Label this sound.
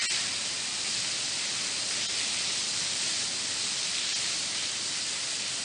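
rain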